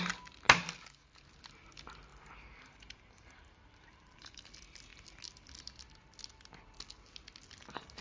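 A sigh and a sharp tap about half a second in, then light, scattered crackling and rustling of a paper wall calendar and its strips of brown tape being handled and pressed back onto the wall.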